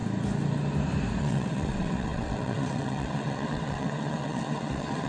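Handheld gas cartridge torch flame burning steadily on a copper refrigeration pipe, brazing the folded charging pipe shut to seal the system after a freon recharge.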